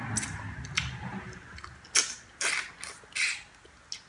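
Mouth sounds of someone eating a cooked turkey neck: chewing, then four short, wet sucking smacks in the second half as the meat is sucked off the bone.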